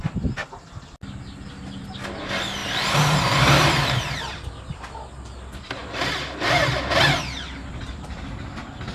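A small motor running in two spells, its whine wavering up and down in pitch, over a steady low hum, after a few knocks at the start.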